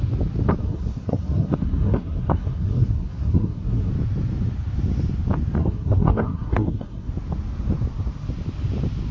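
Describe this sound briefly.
Wind buffeting a walking GoPro's microphone: a loud, gusty low rumble that rises and falls throughout.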